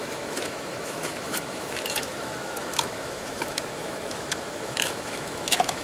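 Knife blade clicking and scraping against the shell of a large pearl mussel as it is pried open, a dozen or so short sharp clicks spread irregularly over a steady rushing background.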